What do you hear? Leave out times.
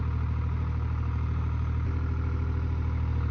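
Vintage Lamborghini tractor's diesel engine running steadily at constant speed.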